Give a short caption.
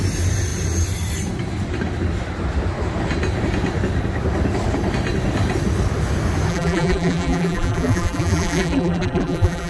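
Loaded trash train's container cars rolling by: a steady rumble of steel wheels on the rails with rail-joint clatter. Thin, high wheel squeals come and go several times.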